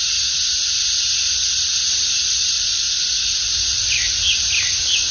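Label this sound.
insects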